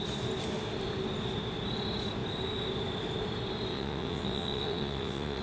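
Evening insect chorus of crickets: a steady high chirring that pulses gently, with a steady low hum and rumble underneath.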